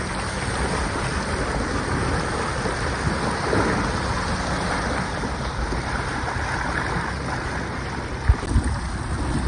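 Steady wind noise and water rushing past the hull of a small Hobie sailboat running through choppy water. There are a few low thumps about eight and a half seconds in and near the end.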